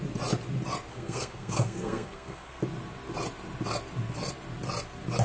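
Scissors cutting through cloth on a table, a steady run of snips about two a second.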